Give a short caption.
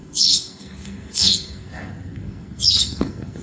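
A bird chirping.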